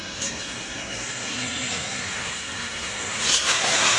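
Jeep Wrangler engine running as it drives across grass. About three and a half seconds in, a louder rush of tyres splashing and spraying through mud and water.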